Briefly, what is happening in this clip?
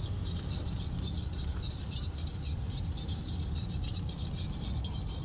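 Gas burner under a large iron wok, burning with a steady low rumble.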